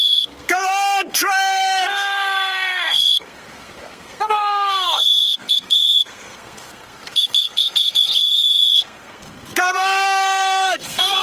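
Air horns sounded in a series of long blasts, each sagging in pitch as it dies away, alternating with a high whistle blown in a run of short chirps and then a held note. The horns and whistle are sounded in celebration as a Channel swimmer nears the finish.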